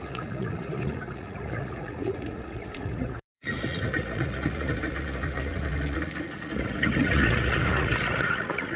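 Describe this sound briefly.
Underwater ambience through a GoPro housing: a scuba diver's regulator breathing.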